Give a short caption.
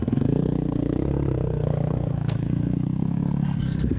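KTM 500 enduro bike's single-cylinder four-stroke engine running under way on a trail ride.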